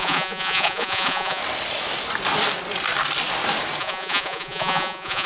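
Singju, a shredded-vegetable salad, being tossed by hand in a steel bowl: the crinkle of plastic gloves and the moist rustle of shredded cabbage and greens, in irregular strokes.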